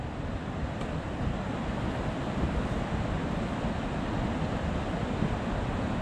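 A steady rushing noise that grows slowly louder: a Class 43 HST diesel power car approaching at low speed, its engine and cooling fans blurred together with wind buffeting the microphone.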